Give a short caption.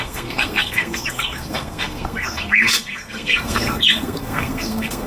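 Pet finches chirping and calling: a busy stream of short, high chirps with a few brief pauses.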